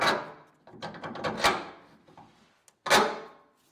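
Three short metallic clanks and scrapes, about a second and a half apart, each fading quickly: the rear shackle bolt and its hardware being worked into a leaf spring shackle.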